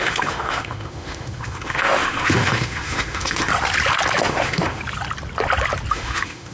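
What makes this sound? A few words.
water splashing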